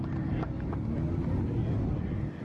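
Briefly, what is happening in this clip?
Suzuki SV650S V-twin engine revving up and dropping back over and over as the motorcycle is ridden hard through tight turns.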